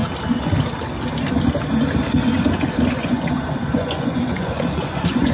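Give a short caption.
Kitchen faucet running into the sink while a whole catfish is rinsed and rubbed by hand under the stream, with splashing.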